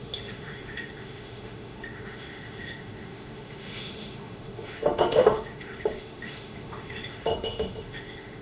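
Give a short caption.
Half a lemon squeezed by hand through a mesh strainer into a glass mason jar: juice dripping and squishing into the jar in a few short bursts. A faint steady hum runs underneath.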